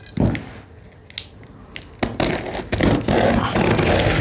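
Scissors cutting into the wrapping sheet at the top of a large cardboard gift carton: a knock about half a second in, then from about two seconds in a continuous crinkling, scraping rustle as the sheet is cut and torn.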